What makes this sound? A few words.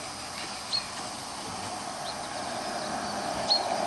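bird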